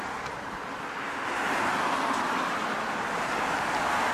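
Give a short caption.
Fire engines' diesel engines idling steadily.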